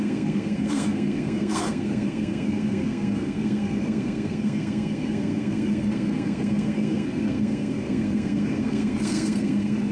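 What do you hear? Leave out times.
Gas forge burner running with a steady rush.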